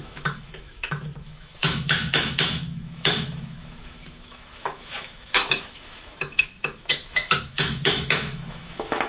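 Sharp metallic clicks and taps in short irregular clusters: a flat chisel working the metal hub nut cover off the centre of a rear brake disc hub.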